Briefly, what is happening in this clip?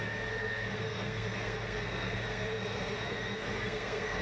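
MiG-15's centrifugal-flow turbojet running while taxiing, heard from inside the cockpit.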